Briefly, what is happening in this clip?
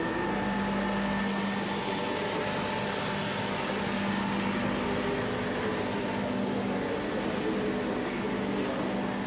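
Tomcat MiniMag walk-behind floor scrubber-dryer running as it scrubs a wet floor: its brush and vacuum motors make a steady hum, with a low held tone under a higher whine.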